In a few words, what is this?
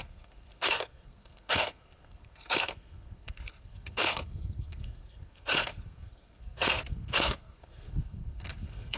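airsoft gun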